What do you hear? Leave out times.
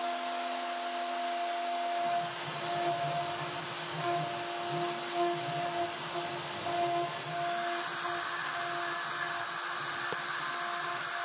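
Small CNC router at work: the spindle motor runs with a steady whine while a V-bit carves lettering into a wooden board, and the stepper-driven axes move the gantry.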